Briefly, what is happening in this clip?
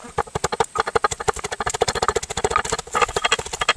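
Wooden pestle pounding garlic in a wooden mortar.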